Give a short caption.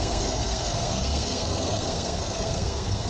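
Outdoor background noise: a steady low rumble.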